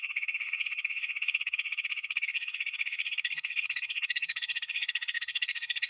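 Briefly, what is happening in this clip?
Bush quail calls.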